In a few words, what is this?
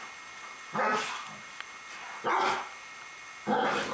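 dog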